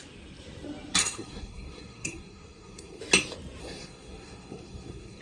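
Chopsticks clicking and tapping against a plate of noodles: a few short, sharp clicks, the loudest about a second in and near three and a half seconds in.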